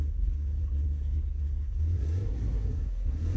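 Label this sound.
car engine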